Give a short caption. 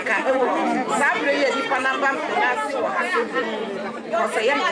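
Speech only: a woman talking into a microphone, with other voices chattering around her.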